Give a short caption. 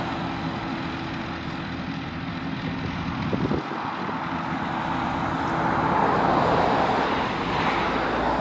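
Claas Jaguar 860 self-propelled forage harvester running under load while chopping maize: a steady machine drone with a constant hum.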